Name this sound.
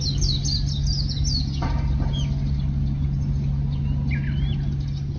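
songbird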